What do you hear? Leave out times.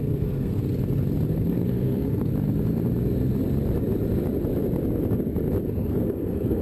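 Honda XRV750 Africa Twin's V-twin engine heard on board while riding, its pitch rising and falling as the throttle is opened and eased, over a heavy low rumble of wind and gravel.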